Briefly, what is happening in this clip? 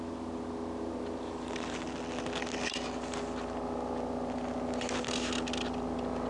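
Eurocopter EC145 twin-turbine helicopter approaching and descending: a steady turbine and rotor hum that grows louder throughout.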